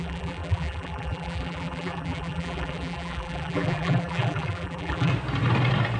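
Kobelco crawler excavator's diesel engine running steadily, then its bucket digging into a pile of loose rock: a run of loud clattering and scraping of stone, with the engine working harder, from about three and a half seconds in.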